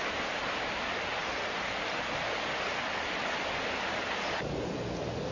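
Steady rushing, water-like noise with no distinct events. About four and a half seconds in it changes abruptly to a duller, lower rush.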